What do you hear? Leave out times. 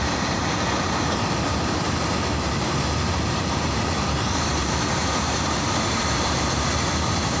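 A long Indian Railways freight train of open-top wagons rolling past at close range: a loud, steady rumble of wheels on rail.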